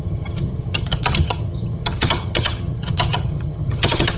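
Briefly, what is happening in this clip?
Typing on a computer keyboard: irregular runs of keystrokes with short pauses between them, over a low steady hum.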